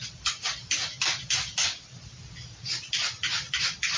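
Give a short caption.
Knife blade stroked again and again along a fine-grit sharpener.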